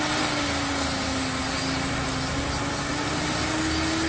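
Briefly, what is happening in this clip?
Bus engine running as the bus drives away.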